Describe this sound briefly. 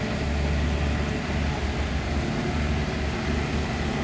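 Diesel engine of heavy earthmoving machinery running.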